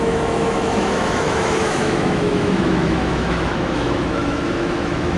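A forklift running close by: loud, steady engine noise with a hum that wavers slightly in pitch.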